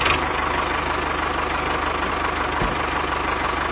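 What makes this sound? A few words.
engine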